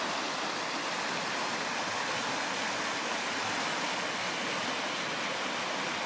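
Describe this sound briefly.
Steady, unbroken rushing of flowing water, even in level throughout.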